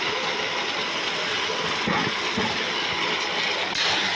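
Raw chicken pieces being dropped into a pot of simmering masala and potatoes: two soft plops about two seconds in and a sharp click near the end, over a steady hiss.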